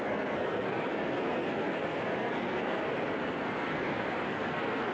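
Whitewater rapids on a creek pouring over rock ledges: a steady, unbroken rush of churning water.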